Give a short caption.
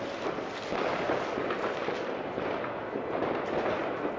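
Many fireworks rockets and firecrackers going off at once across a town, a continuous dense crackle of distant bangs and pops with louder single bangs scattered through it.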